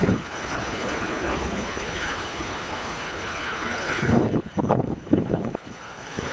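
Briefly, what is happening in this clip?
Embraer 190 jet airliner's twin General Electric CF34 turbofans heard as a steady rushing roar while it climbs out after takeoff.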